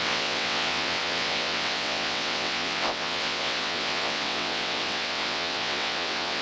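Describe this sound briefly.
Steady rushing of a fast, rocky river, its water running over boulders.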